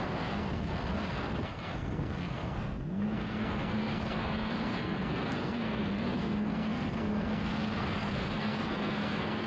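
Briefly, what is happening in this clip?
Yamaha WaveRunner GP760's two-stroke twin engine running on the water, with spray hissing and wind buffeting the microphone.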